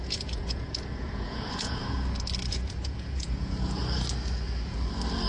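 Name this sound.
car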